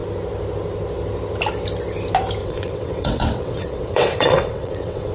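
A spoon knocking and clinking several times against an aluminium pressure cooker of soup as salt is added and stirred in, over a steady low hum.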